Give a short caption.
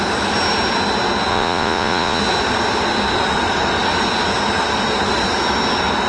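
Kawasaki T-4 jet trainers' turbofan engines running steadily while parked during post-start checks: a continuous jet roar with a steady high-pitched whine over it.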